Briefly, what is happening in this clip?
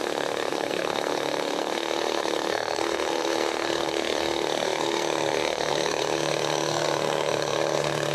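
RCGF 30cc two-stroke gas engine with a Pitts-style muffler, turning an 18x8 propeller on a radio-controlled Sbach 342, running steadily in flight.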